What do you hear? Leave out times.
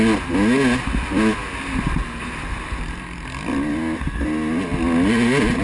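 KTM enduro motorcycle engine heard from on board, revving up and falling back again and again as the rider works the throttle over a rough dirt trail.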